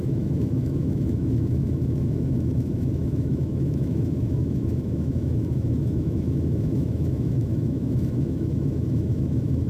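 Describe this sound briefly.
Steady low cabin rumble of a Boeing 737-900 in its climb after takeoff, from its CFM56-7B engines and the air rushing past the airframe, heard from inside the cabin.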